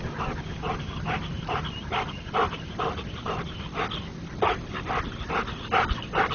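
A dog panting quickly and faintly, about three to four breaths a second, with a few sharper, louder breaths.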